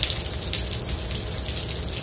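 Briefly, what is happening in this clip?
Steady rain falling, with many close, sharp drips of water running off a patio roof edge.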